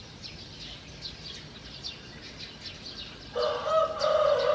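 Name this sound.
rooster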